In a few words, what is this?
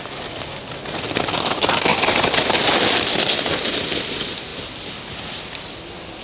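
leaves rustling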